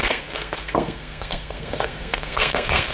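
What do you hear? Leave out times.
A deck of angel oracle cards being shuffled by hand: quick runs of card flicks and slaps, broken by short pauses.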